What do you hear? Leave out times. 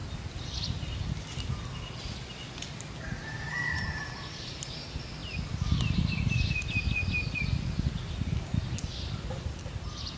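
Outdoor ambience: birds chirping and trilling in quick repeated notes.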